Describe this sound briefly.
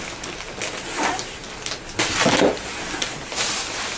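Groceries being packed by hand into a cardboard box: irregular knocks and thuds of items set against the cardboard, with packages rustling and crinkling.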